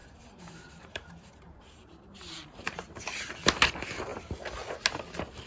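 Handling of a vinyl album jacket and its paper insert: quiet at first, then from about halfway a run of paper rustles and sharp light taps and clicks.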